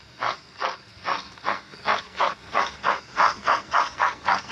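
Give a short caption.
Model steam locomotive's DCC sound decoder playing the exhaust chuffs of a GWR Dukedog 4-4-0 through its small speaker, quickening as the engine gathers speed until the beats run together.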